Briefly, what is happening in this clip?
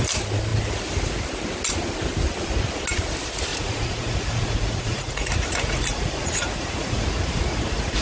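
Cleaver blade chopping and stripping side shoots off a thin green branch: a string of sharp, irregular chops and cracks.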